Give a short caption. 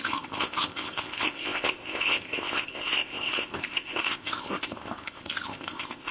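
Close-miked eating sounds: biting and chewing pineapple and sauce-drenched seafood boil.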